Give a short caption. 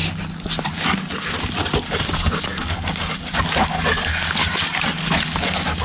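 A Vizsla puppy and a goldendoodle play-wrestling on grass close to the microphone.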